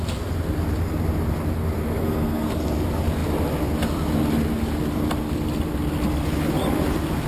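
Wind rumbling on the microphone over a steady low hum, with a few faint clicks.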